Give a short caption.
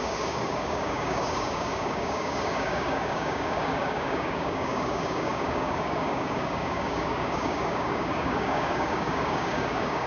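Steady running noise inside a Kawasaki Nippon Sharyo C751B metro train car in motion, with the rumble and hiss of wheels on the rails.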